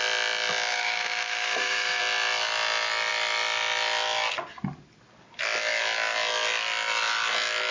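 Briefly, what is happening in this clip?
Corded electric pet clipper running with a steady hum as it shaves a small dog's coat.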